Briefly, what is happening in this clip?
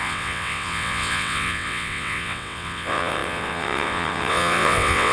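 Motocross dirt bike engine heard close up from the rider's helmet, revving up and falling back again and again as the throttle is worked through corners and straights, over a steady rushing noise.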